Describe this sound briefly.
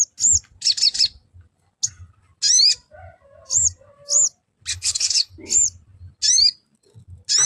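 Male olive-backed sunbird chirping.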